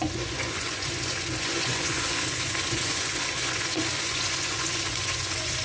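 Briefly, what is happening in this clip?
Chicken strips and vegetables sizzling in oil in a pot as a wooden spatula stirs them.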